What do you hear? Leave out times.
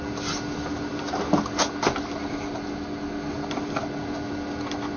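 Light clicks and knocks from a 7-inch vinyl single being set down on a turntable platter and a plastic spindle adapter pressed onto it.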